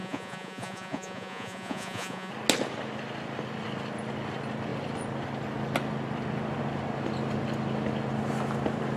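Baseball pitch smacking into the catcher's mitt about two and a half seconds in, a single sharp pop, followed about three seconds later by a lighter glove smack as the ball comes back. Under it runs the steady hum of a nearby engine, growing louder near the end.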